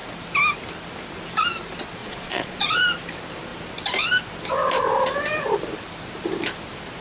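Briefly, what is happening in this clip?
Newborn kittens, about two and a half weeks old, mewing: about seven short, thin rising-and-falling mews.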